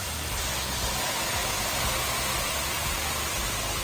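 Steeped saffron liquid poured into a hot stainless-steel pan of sautéed rice and peppers, sizzling and hissing as it flashes to steam. The hiss starts suddenly with the pour and holds steady and loud.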